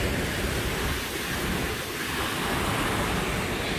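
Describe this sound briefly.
Steady rush of a river in flood churning over a weir, swollen by heavy rain, with wind buffeting the microphone.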